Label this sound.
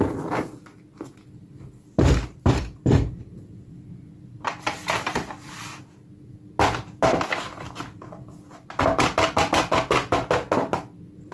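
fingernail tapping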